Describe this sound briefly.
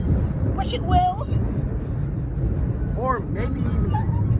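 A 1932 R1 subway car running through a tunnel, its wheels and traction motors making a steady rumble.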